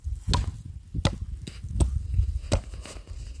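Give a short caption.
A series of sharp chopping or knocking strikes, about a dozen, unevenly spaced, over a low rumble.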